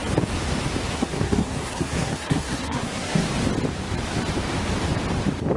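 Ocean surf breaking and washing up the beach in a steady rush, with wind buffeting the microphone in low gusts. The high hiss of the surf thins out near the end.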